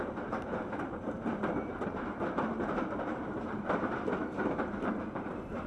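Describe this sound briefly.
Bolliger & Mabillard hypercoaster train climbing its chain lift hill, heard from on board: the lift chain clattering with a rapid, continuous run of anti-rollback clicks.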